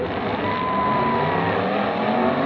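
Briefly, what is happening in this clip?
Several demolition derby cars' engines running and revving at once, their pitches rising and falling as the cars drive and turn on the dirt.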